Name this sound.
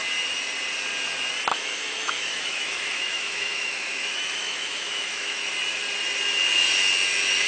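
RC helicopter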